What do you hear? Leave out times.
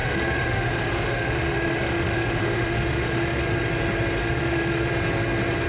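Electric linear actuator's motor and gearbox running steadily as it drives its rod out into the gate latch, locking the gate: a steady mechanical whine with no change in pitch.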